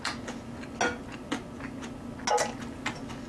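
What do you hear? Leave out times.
Chopsticks clicking and tapping against a black frying pan while food is picked from it: a dozen or so sharp clicks at irregular intervals, each with a short ring.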